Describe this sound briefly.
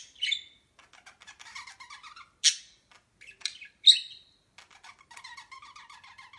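Budgies chirping: short sharp calls scattered throughout, with softer warbling chatter in a couple of stretches.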